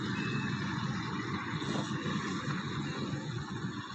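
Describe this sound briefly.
Passenger train coaches running past at speed, wheels rolling on the track.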